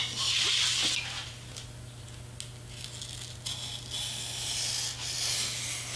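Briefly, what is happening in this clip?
Pen scratching across stiff black cardstock while tracing an outline, in faint stretches, with a few sharp clicks as the sheet is moved and turned on the cutting mat.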